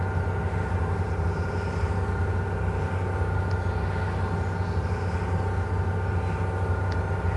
near Allrath, Germany - Windgenerator, sound at the door into the tower
Wind generators are a green face of energy production in this area otherwise dominated by huge opencast brown coal mines and associated power stations. All are owned by the company RWE AG, one of the big five European energy companies. Each wind generator has different sound.